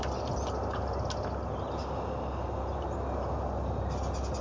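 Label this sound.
bird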